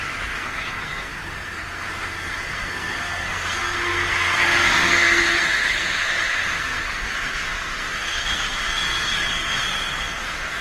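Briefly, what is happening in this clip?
Steady rush of wind and tyre noise from a touring bicycle coasting down an asphalt road.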